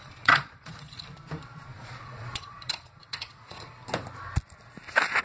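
Handling clatter: a scatter of sharp clicks and knocks over a low steady hum, with the loudest knock about half a second in and a quick cluster near the end.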